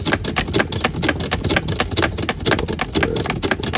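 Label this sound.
ignition key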